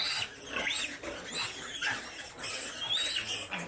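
A ten-day-old piglet squealing in distress while restrained for a vitamin injection: a run of shrill squeals, about two a second.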